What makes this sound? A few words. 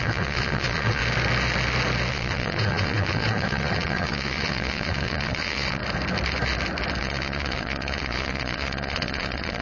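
motorbike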